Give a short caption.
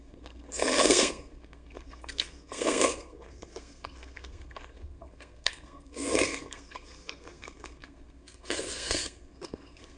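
Cream-sauce noodles being slurped and chewed.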